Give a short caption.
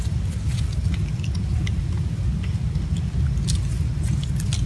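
Steady low outdoor rumble with scattered faint clicks and crackles.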